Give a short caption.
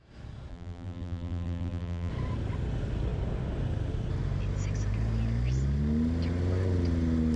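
Motor scooter engine running under way, with wind rush on the microphone.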